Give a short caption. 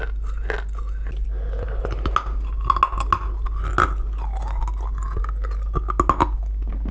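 A dry lump of blue Ural clay bitten and chewed close to the microphone: a dense run of sharp crunches and crackles.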